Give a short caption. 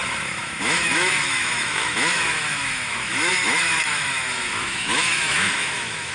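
Dirt bike engines revving in short repeated blips.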